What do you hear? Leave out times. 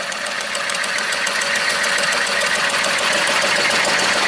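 Freshly rebuilt Chevrolet 6.5 L turbo-diesel V8 running on a test stand, idling with diesel clatter.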